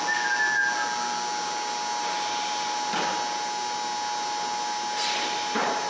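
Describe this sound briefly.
Steady hum and hiss with a constant high tone, broken by a few short knocks of footballs being snapped and caught.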